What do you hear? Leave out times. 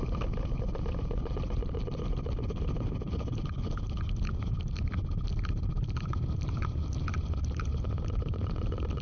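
Close-miked ASMR 'helicopter' trigger.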